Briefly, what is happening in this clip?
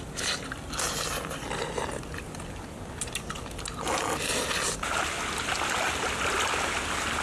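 Water sloshing and splashing as people wade through a shallow stream.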